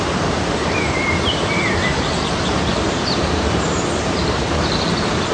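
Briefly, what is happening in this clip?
Steady rush of a shallow rocky stream flowing. A few faint bird calls come over it.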